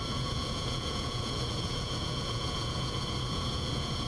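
Steady drone of a running Banbury internal mixer and its hydraulic pump system: a low hum with several steady whining tones above it, unchanging throughout.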